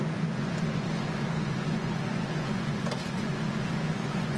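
Steady machine hum of commercial kitchen equipment, a fan-like running with a low drone. A few faint clicks about three seconds in, as a spoon scrapes in a steel hotel pan.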